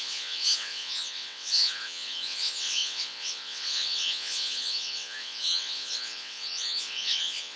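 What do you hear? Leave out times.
Many birds chirping and calling together in a continuous chorus.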